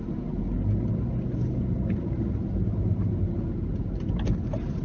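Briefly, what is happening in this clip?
BMW 523i (E39) 2.5-litre straight-six heard from inside the cabin as the car pulls away and accelerates: a low, steady engine note that grows louder.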